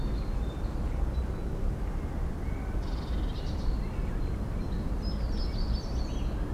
fallen tree, Piramida, Slovenia - creaking tree
spring breeze through tree crowns and light green soft, still furry leaves, fallen tree caught by another one, birds ...
24 April 2013, 17:09